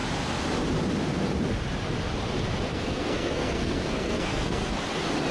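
Atlantic surf washing onto a beach, with wind buffeting the microphone in a steady, rumbling noise.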